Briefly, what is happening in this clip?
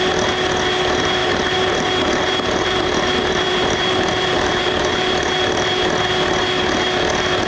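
Electric hand mixer running steadily at one speed, its beaters whipping instant coffee, sugar and a little hot water in a bowl into frothy whipped coffee. The motor's hum holds one pitch throughout.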